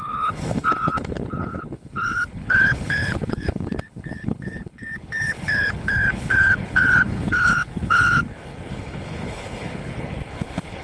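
Paragliding variometer sounding its climb tone: short beeps about two a second, rising in pitch, then easing down a little before stopping about three quarters of the way through. The glider is climbing in lift that strengthens and then weakens below the climb threshold. Steady wind rush runs underneath.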